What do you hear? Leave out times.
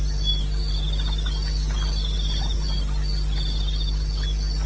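Several crickets chirping.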